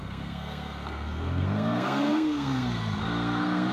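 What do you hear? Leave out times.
Motorcycle engine pulling away and accelerating.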